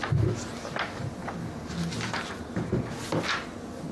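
Pages of a large hardcover book being leafed through and handled: a handful of short, crisp page rustles and soft knocks against the table, two of them close together near the end.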